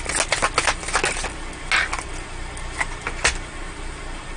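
A tarot deck shuffled by hand, the cards slapping together in quick light clicks that thin out after about a second and a half, then a sharp single snap about three and a half seconds in.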